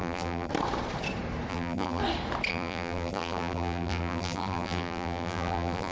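Tennis rally: rackets strike the ball back and forth in sharp pops about every second and a bit, with the ball bouncing on the hard court between strokes, over a steady stadium background.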